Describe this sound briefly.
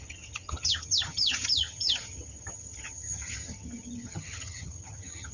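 Outdoor ambience.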